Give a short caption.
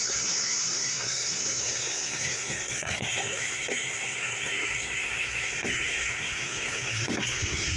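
Steady hiss of rain with scattered sharp ticks of drops striking an umbrella.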